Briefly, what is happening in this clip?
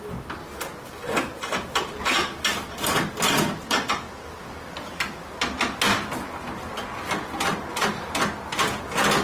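Hand screwdriver working screws out of a Metz flat-screen TV's sheet-metal chassis: irregular clicks, short scrapes and knocks of metal on metal, in clusters with quiet gaps between.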